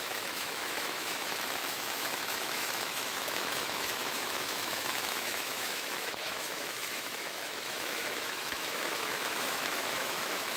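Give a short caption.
Heavy rain falling steadily onto a flooded road, an even hiss, mixed with a bicycle wheel splashing through the floodwater.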